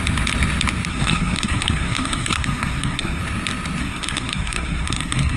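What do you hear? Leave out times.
Motorcycle riding in rain: a steady low rumble of engine and wind noise, with irregular sharp crackling ticks of raindrops striking the camera.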